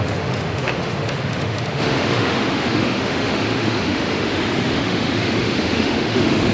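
Ocean surf and wind: a steady rushing hiss that steps up louder and brighter about one and a half seconds in.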